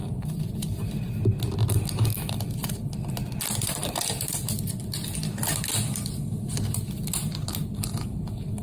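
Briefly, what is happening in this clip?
Plastic packaging of a Mini Brands capsule ball being opened by hand: scattered crinkling, tearing and small plastic clicks as the miniature items are unwrapped.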